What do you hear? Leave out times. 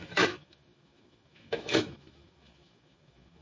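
Plastic clicks and clacks of a cassette tape being handled and loaded into the cassette deck of a National RX-5145F boombox, with the cassette door clicking shut. The clicks come irregularly in a few clusters.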